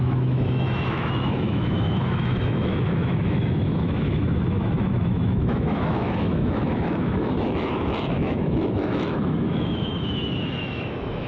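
Shockwave jet truck's jet engines running with a loud, dense roar and a high gliding whine, with a run of sharp bangs in the middle as its flame burners fire.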